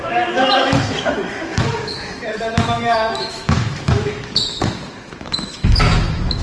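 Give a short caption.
A basketball bouncing and being dribbled on a hard court in a run of sharp thuds, with players shouting to each other over it for most of the stretch.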